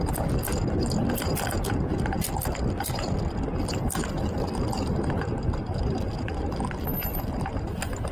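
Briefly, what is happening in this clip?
Ride noise from a vehicle moving along a paved road: a steady rush of wind and tyre rumble that slowly eases.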